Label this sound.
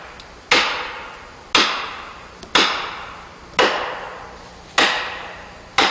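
hammer blows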